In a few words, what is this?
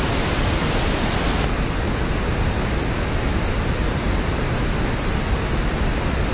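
pink noise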